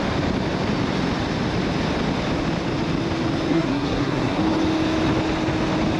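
Honda CB550K's air-cooled inline-four engine, fitted with Mikuni VM34 carburettors, running on the road under heavy wind rush on the handlebar-mounted camera's microphone. A steady engine note comes up about halfway through.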